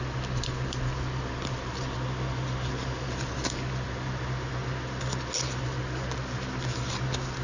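Light scattered clicks and rustles of a trading card being handled in gloved hands, one a little sharper a bit past the middle. A steady low hum runs underneath.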